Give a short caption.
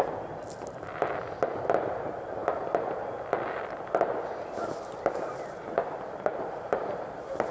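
Distant fireworks display.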